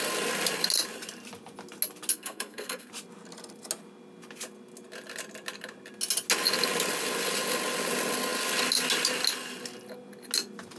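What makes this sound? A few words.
drill press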